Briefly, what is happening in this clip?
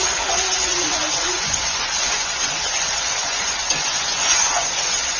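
Onions and spice paste sizzling in hot mustard oil in a wok, a steady hiss.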